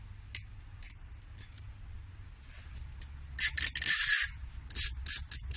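Collapsible wire fire grate being unfolded: thin metal rods and wires clinking and scraping against each other, with light ticks at first, a longer rattling scrape about three seconds in, then several short rattles.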